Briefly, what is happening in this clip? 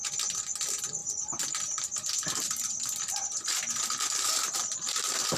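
Paper crinkling and rustling as a small folded, stapled note is handled and unfolded, made up of many small irregular clicks.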